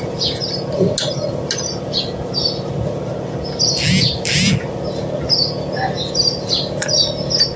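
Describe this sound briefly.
Small birds chirping over and over in short high notes.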